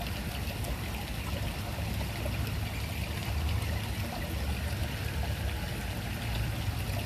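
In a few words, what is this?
outdoor ambience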